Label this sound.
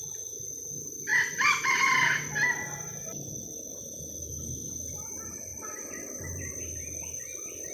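junglefowl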